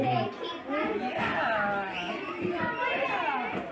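A group of children's voices chattering and calling out at once, several overlapping.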